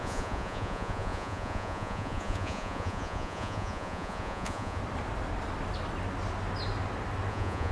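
Outdoor background: a steady low rumble and hiss, typical of distant traffic, with faint short bird chirps now and then and a single light click about four and a half seconds in.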